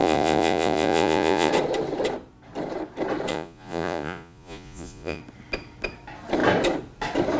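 Sewing machine stitching a straight seam at a steady speed, stopping about two seconds in. Scattered clicks and knocks follow as the needle is set down in the fabric and the work is handled.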